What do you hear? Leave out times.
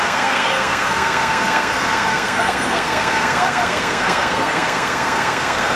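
Steady city street noise of traffic, with a constant high hum running under it and indistinct voices.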